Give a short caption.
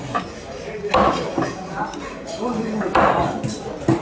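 A knife chopping into a large trevally on a cutting block.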